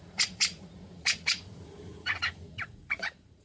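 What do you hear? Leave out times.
Grey-cheeked bulbul (cucak jenggot) singing.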